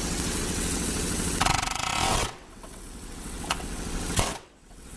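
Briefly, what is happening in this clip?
Air-powered cutoff wheel cutting through the sheet-metal cab of a Nissan D21 Hardbody, its whine wavering up and down in pitch as it loads into the metal.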